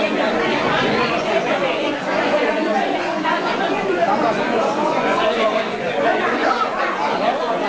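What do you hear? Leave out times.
Many people talking at once around tables: a steady hubbub of overlapping conversation in a room, with no single voice standing out.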